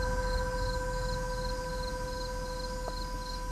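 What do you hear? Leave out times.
Metal singing bowl ringing with a steady tone that slowly fades.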